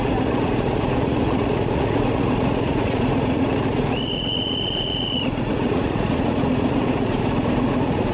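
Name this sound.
motor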